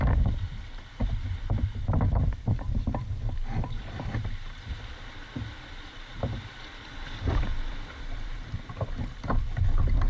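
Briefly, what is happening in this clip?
Irregular knocks and handling noises aboard a sit-on-top fishing kayak on the water, with low rumbles of wind on the microphone.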